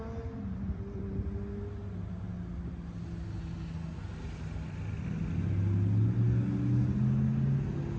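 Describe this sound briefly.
Road traffic: a vehicle engine accelerating.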